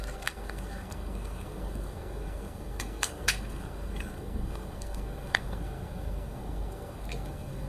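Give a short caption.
Crisp fuchka (pani puri) shells cracking as they are broken open with the fingers and bitten whole, with wet chewing. Sharp crackles come now and then.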